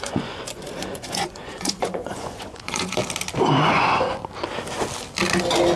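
Scattered light metallic clinks and knocks with scraping, and a louder scraping rustle about three and a half seconds in.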